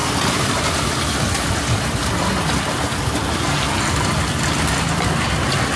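Chicken yakitori skewers sizzling on a gas-fired grill: a steady hiss with a few faint clicks as the skewers are handled.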